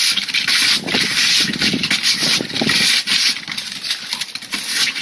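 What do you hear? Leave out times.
Red push broom's bristles scraping across wooden deck boards in quick, uneven strokes. A small dog makes noises as it attacks the broom head.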